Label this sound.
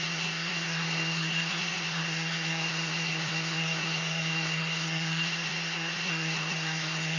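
sander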